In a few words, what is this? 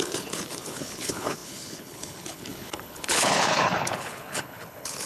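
shotgun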